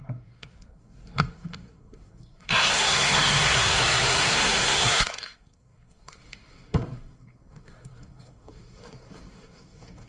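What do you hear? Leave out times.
A power drill driving a Hettich multi-spindle hinge-boring jig, boring 35 mm cup hinge and screw holes into a wooden cabinet door. It runs in three bursts.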